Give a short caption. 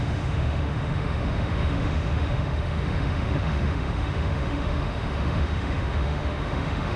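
Long freight train rolling past, a steady heavy rumble of wheels on rail.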